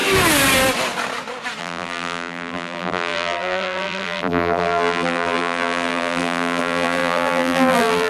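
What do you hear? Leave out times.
Sports-prototype hill-climb race car engines at high revs, the pitch climbing and dropping again and again through gear changes as the cars accelerate up the hill, in several back-to-back passes with abrupt changes between them.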